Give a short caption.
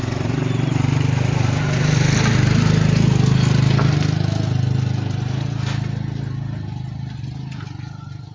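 A motor vehicle passing by.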